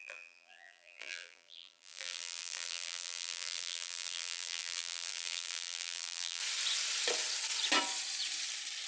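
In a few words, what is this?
frying food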